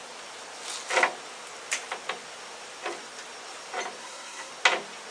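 A handful of short, faint clicks and ticks at irregular intervals, two of them louder, about a second in and near the end.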